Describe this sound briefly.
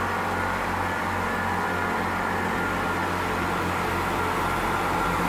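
Class 166 Networker Turbo diesel multiple unit pulling away and passing close by.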